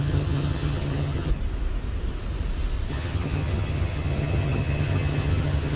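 Hong Kong double-decker tram running along its street rails, heard from on board: a steady rumble, with faint thin high-pitched tones drifting in and out.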